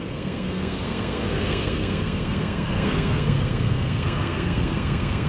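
A large coach's diesel engine drones as it passes at close range over steady road traffic, growing a little louder a few seconds in.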